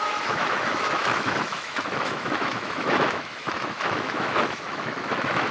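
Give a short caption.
Passenger train coach running along the track: wheels clattering on the rails and air rushing past, with a high whine that comes and goes.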